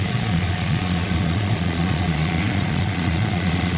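Commercial drum coffee roaster running with a steady low machine hum from its motors and cooling fan, as its stirring arms sweep freshly roasted beans around the cooling tray.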